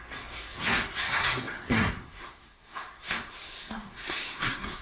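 Large drawers of a TV unit being pulled open and pushed shut, giving several sudden knocks, the loudest about two seconds in.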